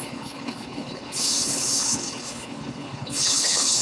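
Electric plasma arc lighter firing, a high hiss that comes twice for about a second each.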